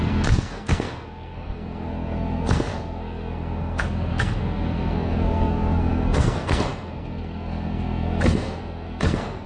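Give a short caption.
Nails being driven into wooden wall blocking with a nail gun and a hammer: about a dozen sharp shots, many in quick pairs, as each block is toenailed to the studs.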